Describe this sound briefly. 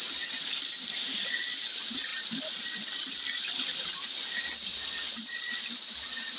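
Night insect chorus: a steady high-pitched trill.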